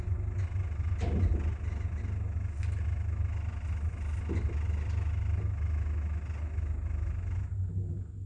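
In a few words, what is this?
elevator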